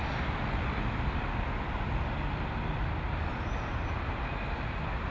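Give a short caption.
Road traffic on a city street: a steady rush of passing cars.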